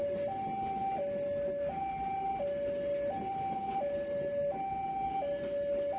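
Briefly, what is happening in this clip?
Railway level-crossing warning alarm sounding a steady two-tone high-low signal.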